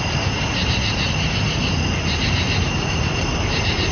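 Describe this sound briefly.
A chorus of insects singing at the pond: a constant shrill note with a pulsing chirr above it, over a steady low rumble.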